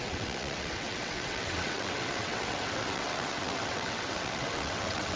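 Steady rush of a mountain stream tumbling over rocks below a waterfall.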